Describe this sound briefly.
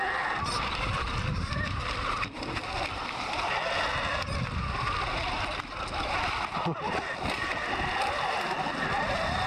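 Motorised off-road bike ridden fast down a rough dirt trail: its motor note rises and falls with speed over a constant rumble of wind and tyres on dirt.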